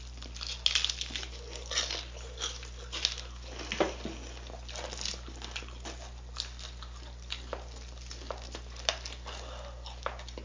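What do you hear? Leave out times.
Close-miked eating of crispy pata, deep-fried pork knuckle: crunching and chewing, with irregular sharp crackles as the fried skin and meat are torn and bitten by hand. A steady low hum runs underneath.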